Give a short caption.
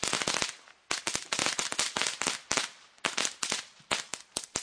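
Several Zena Knetterton XL crackling fountains (pressed 100 g crackling pellets) burning together, giving a dense, continuous crackle of tiny pops.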